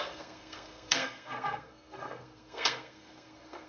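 A few sharp metallic clanks and rattles with short ringing, about a second apart, as the igniter rod and its wiring are fed back through the pellet grill's sheet-steel housing.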